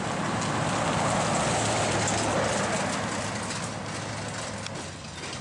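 Heavy truck hauling a lowboy trailer drives past, its engine drone and road noise swelling to a peak about two seconds in and then fading.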